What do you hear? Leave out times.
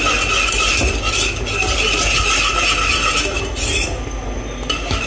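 A wire whisk is stirring pastry cream in a coated pot, its wires scraping and tapping against the pot in quick, continuous strokes as the cream cooks and thickens.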